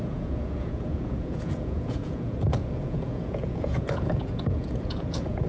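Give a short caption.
Plastic baby-food cup, spoon and plastic containers being handled on a table: a few short, light clicks and taps.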